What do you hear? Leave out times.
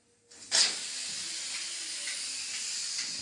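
A pressure cooker venting steam.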